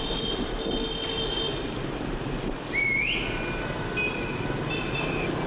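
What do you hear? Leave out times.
Street traffic heard from the back of a moving motorbike: a steady rumble of engines and road noise.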